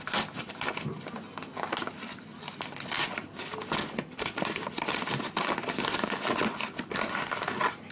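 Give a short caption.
A mailing envelope being torn open and crinkled by hand: an irregular run of ripping and rustling.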